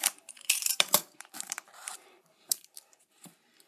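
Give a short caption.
Clear plastic wrapper of a hockey card pack being torn open and crinkled: an irregular run of sharp crackles and rustles.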